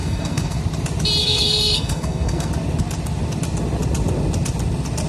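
Motorcycle engine running at road speed with rushing air noise, heard from the moving bike. A short high-pitched beep sounds for under a second about one and a half seconds in.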